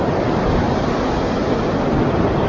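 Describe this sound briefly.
Steady rushing noise of sea surf on a beach, mixed with wind on the microphone.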